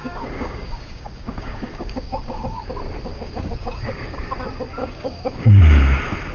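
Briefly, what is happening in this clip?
Chickens clucking, with runs of quick repeated clucks.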